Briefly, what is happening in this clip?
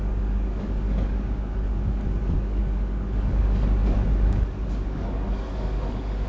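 SNCF BB 22200 electric locomotives moving slowly through the station.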